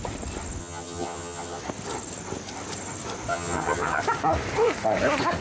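Cheetahs chirping: a quick run of short, bird-like calls starting about three and a half seconds in, the contact call between a mother and her cubs.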